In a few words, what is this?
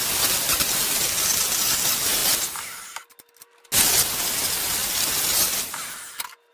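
power tool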